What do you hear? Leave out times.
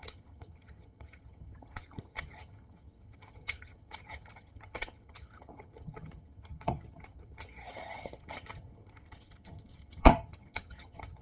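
A person eating a mutton curry meal close to the microphone: chewing and biting with scattered small clicks.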